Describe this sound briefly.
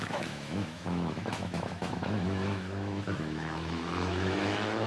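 Citroën DS3 rally cars racing past on a wet tarmac stage, one after another: engines revving hard, the pitch climbing and falling through gear changes and braking, with scattered sharp pops and the hiss of tyres on the wet road.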